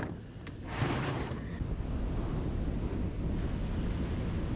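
Wind buffeting the microphone over breaking ocean surf, a steady rushing noise. A few sharp clicks or knocks come in the first second and a half.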